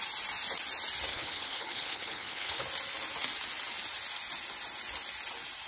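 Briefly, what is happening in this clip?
Diced carrots sizzling in a hot stainless steel pan while a wooden spatula stirs them, with a few light scrapes.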